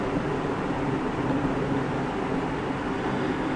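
Steady electric-fan hum in a room: a low, even drone with a few fixed tones and no change in level.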